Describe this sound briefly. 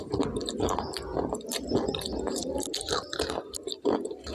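Close-miked biting and chewing of hard white sticks: many sharp, irregular crunches and crackles in quick succession.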